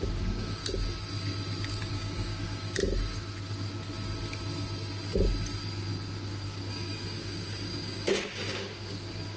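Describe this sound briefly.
Hand tools and steel cap screws click and knock as the bolts holding the nose cap of a Haas VF3 spindle are undone and set down on a metal bench.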